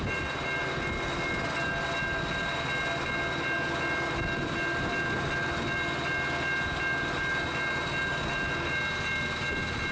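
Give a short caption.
Heavy diesel machinery running steadily: a constant low engine hum with several steady high-pitched whining tones over it.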